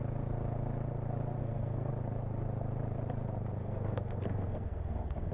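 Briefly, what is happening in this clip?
Kawasaki Versys 650's parallel-twin engine running steadily at cruising speed while riding over loose gravel, with the engine note dipping briefly a few times.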